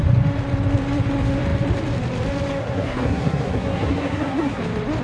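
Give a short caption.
Dual brushless electric motors of a 22-inch RC jet ski running on the water.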